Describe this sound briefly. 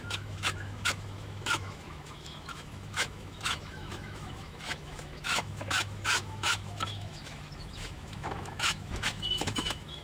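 A hand tool scraping and rubbing through cement mortar on a concrete floor in short, irregular strokes, over a faint low hum.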